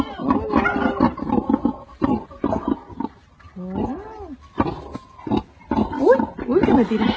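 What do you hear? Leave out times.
Domestic pig grunting repeatedly while munching feed, with quick crunching chews between the grunts.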